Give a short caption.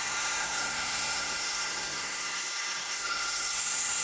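Milling machine with a rotary head running.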